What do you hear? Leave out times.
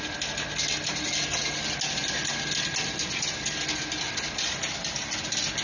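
Chain link fence machine running.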